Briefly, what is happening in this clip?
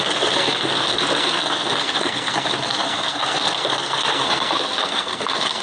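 Hail and heavy rain pelting a motorhome's roof and windows: a loud, dense, unbroken clatter of small impacts.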